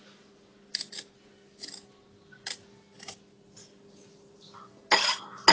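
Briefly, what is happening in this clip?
Short, sharp scrapes and clicks of a carving tool cutting into a pumpkin, spaced irregularly.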